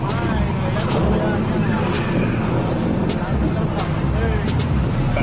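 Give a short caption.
Drag car's engine running loudly at the starting line, with a steady low rumble and a crackle from the exhaust, while people talk nearby.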